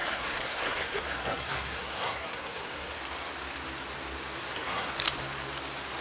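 Steady rain falling, with a low steady hum that comes in about a second in. Two sharp clicks close together about five seconds in.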